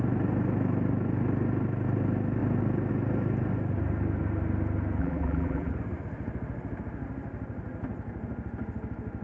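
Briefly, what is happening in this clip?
Classic Legends Yezdi Roadster's single-cylinder engine running at a steady cruise, heard from the rider's seat.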